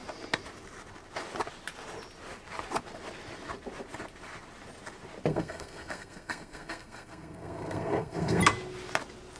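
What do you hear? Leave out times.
Cast white-metal lure being twisted and worked along a thin metal wire clamped in a vise.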